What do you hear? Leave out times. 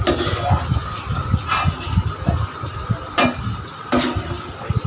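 A metal ladle scraping and knocking against an aluminium karahi as tomato paste is scooped out.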